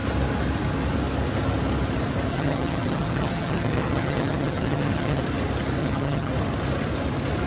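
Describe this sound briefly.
John Deere 5045E tractor's three-cylinder diesel engine running steadily under load while it drives a John Deere MX8 rotary cutter through tall weeds.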